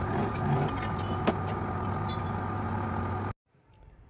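Hydraulic press running steadily with a low hum and a thin high whine as a leaf-spring blade is worked in it, with one sharp metallic knock about one and a half seconds in. The sound cuts off abruptly near the end.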